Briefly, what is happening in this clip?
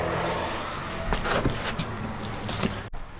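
Irregular rustling, crinkling and knocking of cardboard boxes, plastic bins and bags being handled and pushed aside while rummaging through clutter.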